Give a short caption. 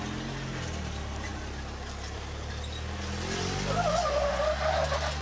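Toyota Hilux pickup's engine revving under load as it climbs steep slickrock, its pitch stepping up and down.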